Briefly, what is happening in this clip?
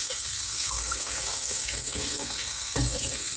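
Tap water running steadily into a stainless steel kitchen sink, splashing and hissing.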